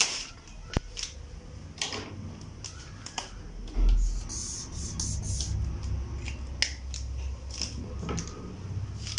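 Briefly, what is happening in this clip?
Dry-erase marker squeaking and scratching on a whiteboard in short strokes as letters are written.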